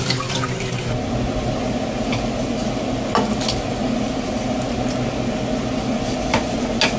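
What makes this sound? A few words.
running water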